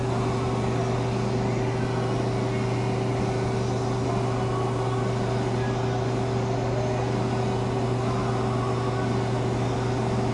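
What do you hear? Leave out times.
Steady drone of paint-booth machinery: a low hum with a constant higher tone over an even hiss, unchanging throughout.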